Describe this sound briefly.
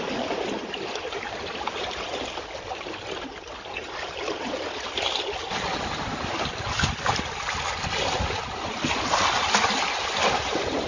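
Water running in a stream, a continuous rushing and trickling that swells and eases.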